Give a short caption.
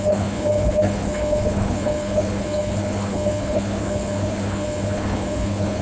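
Hotpoint Ariston Aqualtis washing machine on its wool programme, its drum motor humming steadily as the drum turns slowly with water and laundry inside.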